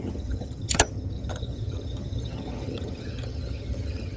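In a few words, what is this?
fishing reel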